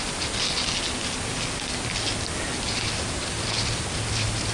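Fingers handling a ribbon bow and its thread: soft rustling with scattered small ticks and scratches. A low steady hum comes in about one and a half seconds in.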